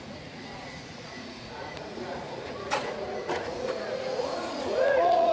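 Electric motors of Tamiya M-chassis RC cars whining, the pitch rising and falling with the throttle as the cars race past. The sound grows louder near the end. There is one sharp click about two and a half seconds in.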